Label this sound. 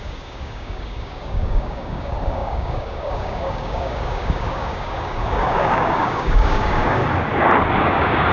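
jet aircraft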